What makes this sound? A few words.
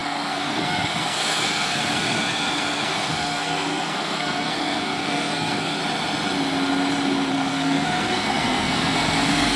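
diesel train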